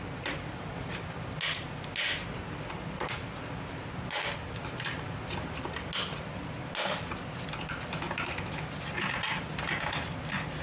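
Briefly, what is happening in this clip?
Small steel pins and brackets of a toy trailer's wooden floor board being worked loose by hand with a pick tool: scattered light metallic clicks and taps.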